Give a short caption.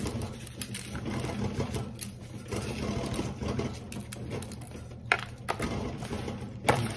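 Hands rubbing seasoning into a raw whole chicken in a disposable aluminium foil tray: soft squishing of the meat and crinkling of the foil.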